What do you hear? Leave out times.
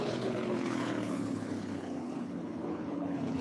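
Winged sprint-style race cars' engines racing past on a paved oval.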